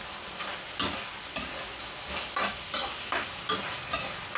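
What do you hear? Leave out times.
Metal spatula scraping and clanking against a steel wok during a stir-fry, over a steady sizzle of pork belly and vegetables frying in sauce.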